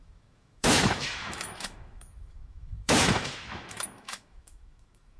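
Two rifle shots about two seconds apart, each a loud crack trailing off in echo, followed by a few sharp metallic clicks.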